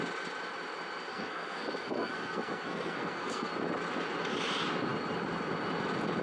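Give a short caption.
Freight train rolling through a rail yard.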